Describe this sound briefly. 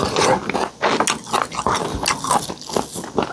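Close-miked chewing and crunching of a mouthful of crispy pata (deep-fried pork knuckle) with raw onion.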